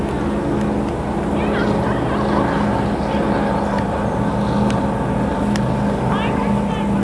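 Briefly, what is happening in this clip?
High-performance powerboats running at speed across the water, a steady deep engine drone.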